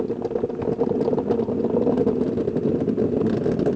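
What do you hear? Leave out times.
Hundreds of small Nerf Rival balls poured from a plastic tub down a metal chute into a large hopper magazine.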